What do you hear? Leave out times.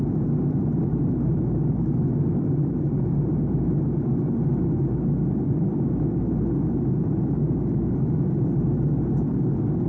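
Steady cabin drone of a Fokker 70's rear-mounted Rolls-Royce Tay turbofan in flight, heard from a window seat right beside the engine. A deep, even rumble that does not change.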